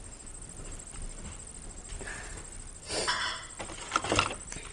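A few brief rustling and scraping noises, with a louder rasping one about three seconds in and a couple of sharp knocks soon after, as things are handled and moved about.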